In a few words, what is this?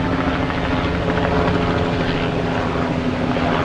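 engine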